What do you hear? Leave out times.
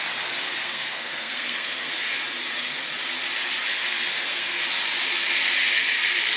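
Model trains running on track: a steady whir of small electric locomotive motors and wheels rolling on the rails.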